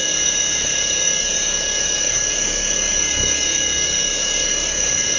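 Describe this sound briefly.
The motor of a radio-controlled model aircraft, heard from its onboard camera: a loud, steady high-pitched whine.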